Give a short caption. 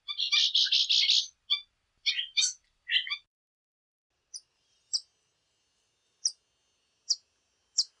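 Blue-naped chlorophonia calling: short notes and a dense burst of chatter.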